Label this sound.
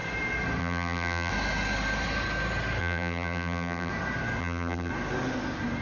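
ambulance siren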